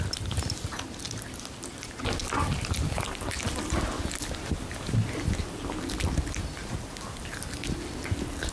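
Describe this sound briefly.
A Maltese dog gnawing a hard dog chew: irregular wet clicks and crunches of teeth on the chew, close up.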